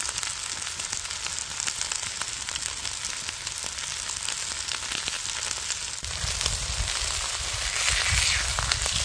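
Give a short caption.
Sirloin steaks sizzling as they fry in a pan over a wood-burning camp stove.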